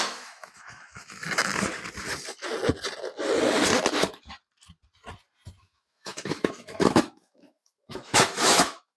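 Styrofoam thermal shipping box being opened: the foam lid scrapes and squeaks against the box for a few seconds as it is worked free, followed by a few shorter scrapes and rustles as the lid is lifted away.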